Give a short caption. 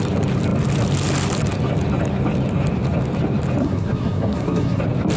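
Hair dye being stirred in a bowl with a tint brush.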